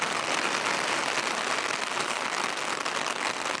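Rain falling hard and steadily, a dense even patter of drops.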